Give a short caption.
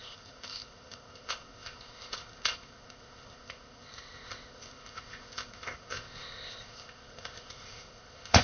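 Small camcorder parts and tools being handled during reassembly: scattered clicks and knocks of plastic pieces, with a few sharper knocks and one brief squeak, over a steady low hum.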